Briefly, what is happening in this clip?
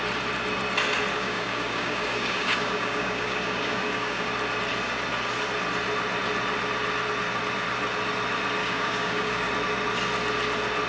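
Steady machine hum of a brake shoe projection seam welding machine running in automatic, with a few faint clicks.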